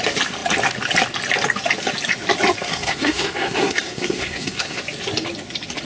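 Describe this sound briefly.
A Rottweiler lapping and splashing water in a small garden tub pond, a quick run of wet slaps and clicks.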